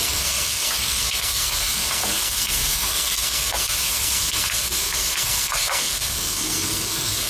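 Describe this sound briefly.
Breaded tuna-and-egg dough balls deep-frying in plenty of extra virgin olive oil.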